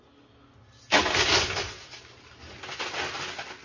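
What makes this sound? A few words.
coin pusher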